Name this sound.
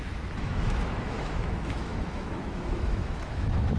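wind noise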